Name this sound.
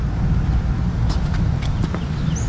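ambient noise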